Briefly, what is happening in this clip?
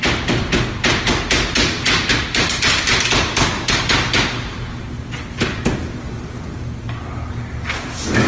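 Felt-tip marker dabbed and stroked quickly on paper taped against a wall.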